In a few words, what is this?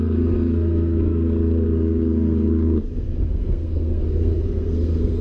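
truck engine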